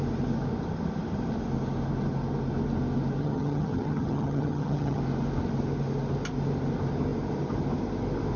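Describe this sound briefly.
A car driving steadily on a highway, heard from inside the cabin: a constant engine hum with tyre and road noise.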